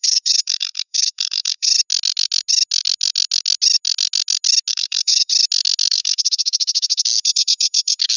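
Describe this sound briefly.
Sedge warbler singing: a fast, unbroken run of varied chattering notes.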